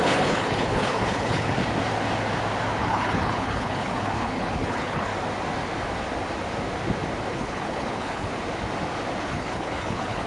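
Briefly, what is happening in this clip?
Empty log flatcars of a freight train rolling past, their wheels clacking over the rail joints with a dense rattling rumble.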